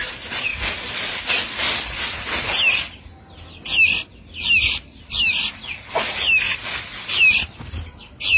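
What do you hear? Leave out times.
Fledgling songbird calling over and over.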